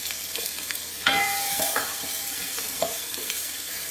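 Diced onion sizzling in hot oil in a non-stick wok, stirred with a wooden spatula that knocks against the pan a few times. About a second in, a sharp clink rings briefly; it is the loudest sound.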